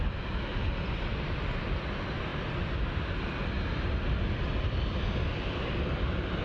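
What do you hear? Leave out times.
Jet engine noise from a taxiing Boeing 737-700 BBJ, whose CFM56-7 turbofans are at low taxi power: a steady rumble and hiss.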